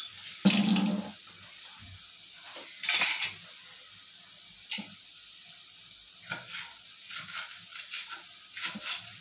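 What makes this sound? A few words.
knife chopping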